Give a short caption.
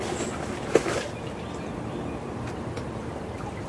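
Creek water trickling faintly, with a few light knocks and rustles.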